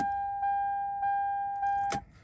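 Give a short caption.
A 1999 Toyota Camry's 2.2-litre four-cylinder is switched off.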